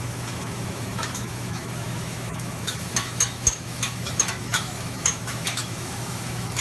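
Metal spatulas clacking and scraping on a flat-top griddle as food is stirred and chopped. Sharp irregular knocks come about two or three a second from partway through, over food sizzling and a steady low hum.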